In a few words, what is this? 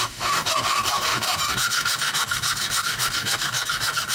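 hand saw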